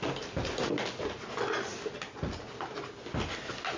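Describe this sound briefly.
A cardboard toy box with a clear plastic window is handled and pulled at, with irregular rustles, scrapes and light knocks.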